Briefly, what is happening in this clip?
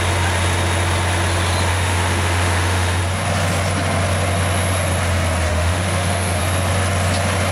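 Liebherr R 960 Demolition crawler excavator's diesel engine running steadily at close range, a loud, even, deep drone.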